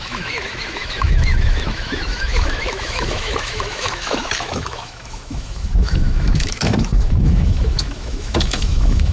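Wind rumbling on the microphone over a fishing boat on choppy water, swelling about a second in and again past the middle. In the second half come several sharp knocks from gear being handled on the boat's deck.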